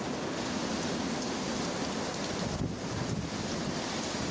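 Hurricane rain and wind: a steady heavy downpour with wind, and a sudden louder gust about three seconds in.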